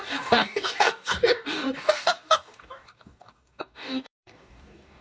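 A person laughing hard in quick, pulsing bursts that die away after about two and a half seconds, then a brief voice-like sound about four seconds in.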